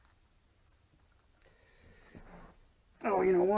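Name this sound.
voice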